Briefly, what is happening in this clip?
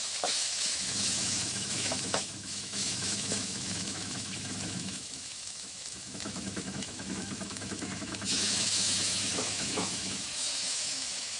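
Spice paste sizzling as it fries in oil in a metal pan, while a wooden spatula stirs and scrapes it, with scattered taps of the spatula on the pan.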